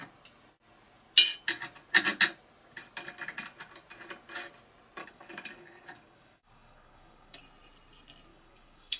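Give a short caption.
Handling noises of an aluminium-extrusion fence and its wooden parts on a wooden drill press table: rubbing and sliding, with scattered clicks and knocks of the metal fittings. It comes in short, separate stretches that start and stop suddenly.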